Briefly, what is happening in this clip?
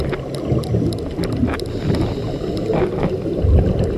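Muffled underwater noise heard through an action camera's waterproof housing.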